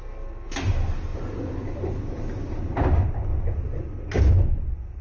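Seibu 2000 series train standing at a station: three thuds, each with a rush of air, about a second in, at three seconds and, loudest, at about four and a half seconds, typical of its air-operated sliding doors working.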